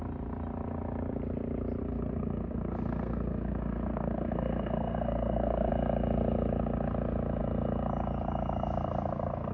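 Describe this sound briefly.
Airbus H135 helicopter approaching to land: its rotor and turbine sound builds and grows louder.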